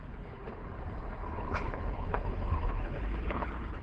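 A car driving slowly past at close range on a rough road: its engine and tyre rumble swell as it comes alongside, with scattered crackling clicks from the tyres on the road surface.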